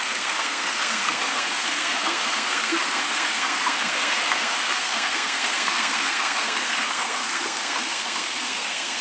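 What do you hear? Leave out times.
A thin flow of water trickling down the rocks of a nearly dried-up waterfall into a shallow pool: a steady splashing hiss.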